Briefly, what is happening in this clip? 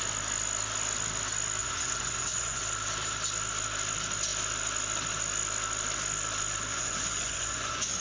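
Farm tractor's engine running steadily while it pulls a small square baler that is baling hay, the baler's pickup and plunger working along with it.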